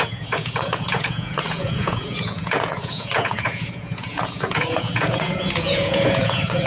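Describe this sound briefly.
Two budgerigars biting and crunching a hand-held biscuit: a stream of quick, irregular beak clicks and crumbs cracking.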